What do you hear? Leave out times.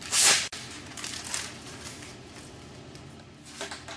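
Hand-handling noises from fastening the windshield's top mounting bracket.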